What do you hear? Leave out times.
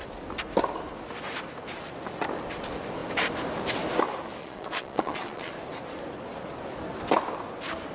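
Tennis rally: sharp pops of racket strings striking the ball.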